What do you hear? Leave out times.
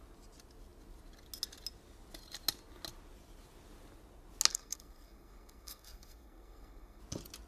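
Gloved hands handling a modem's plastic internal antenna frame with metal shielding: scattered light clicks and taps of plastic parts.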